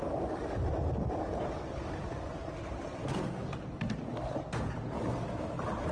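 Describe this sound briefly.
Skateboard wheels rolling on smooth concrete.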